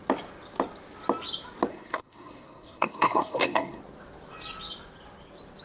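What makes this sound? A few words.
rooster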